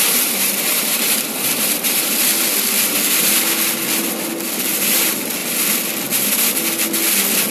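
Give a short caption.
Steady road and wind noise of a car driving along, heard from inside the car.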